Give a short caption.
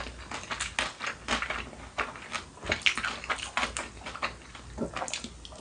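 A person eating noodle soup: slurping wheat noodles and broth and chewing, with a steady run of wet clicks and smacks.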